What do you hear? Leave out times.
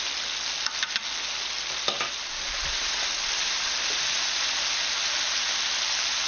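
Coated chicken pieces deep-frying in hot oil.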